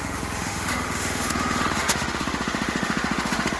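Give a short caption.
WEIMA WM500 walk-behind tractor engine running steadily under plowing load in heavy clay soil. Its engine note shifts several times.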